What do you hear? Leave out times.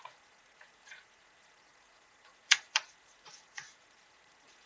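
Computer mouse clicking.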